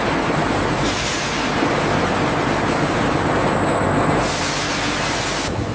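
Steady rushing, hissing noise of water and wet fibre pulp gushing through and spraying from pipework, with a low machine rumble under it. The hiss surges about a second in and again after four seconds, then eases near the end.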